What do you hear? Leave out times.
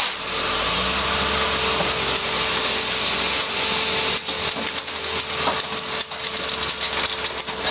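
Diesel engine of a John Deere 544J wheel loader and the car crusher running hard, with a steady hum over the engine noise and frequent metal clanks and crunches as scrap cars are pushed and lifted into the crusher.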